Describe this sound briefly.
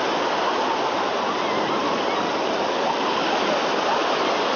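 Small waves breaking and washing up on a sandy shore, a steady rush of surf.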